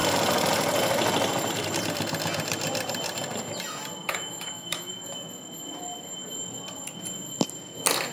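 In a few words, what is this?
sewing machine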